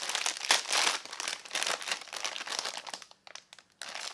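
Thin plastic packaging bag crinkling and rustling as hands crumple it, in irregular bursts with a short pause about three and a half seconds in.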